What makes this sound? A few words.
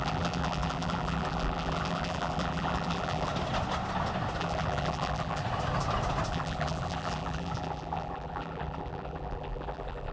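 steam train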